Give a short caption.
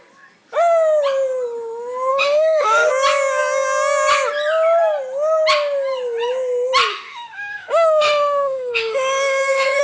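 Chihuahua howling in long, drawn-out howls that waver slightly in pitch.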